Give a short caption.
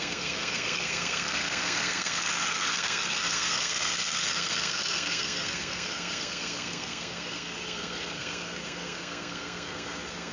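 Motorized Thomas & Friends toy engines running around a plastic track.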